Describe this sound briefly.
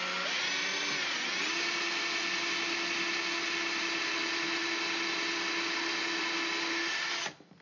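Cordless drill boring a small pilot hole into a bass boat's fiberglass.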